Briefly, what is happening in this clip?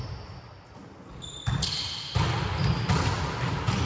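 Volleyballs being hit and bouncing on a wooden sports-hall floor.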